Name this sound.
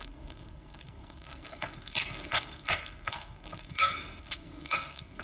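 spoon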